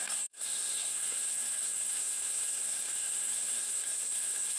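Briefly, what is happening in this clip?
Steady high-pitched insect chorus buzzing continuously over quiet swamp ambience.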